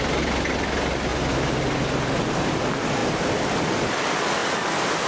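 Nissan Frontier pickup pulling away along a dirt road, its engine's low rumble fading out about four seconds in, under a loud, steady rushing noise.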